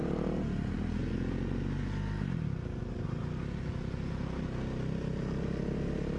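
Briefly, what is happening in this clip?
Motorcycle engine running under way, heard from the rider's helmet over a steady low rumble.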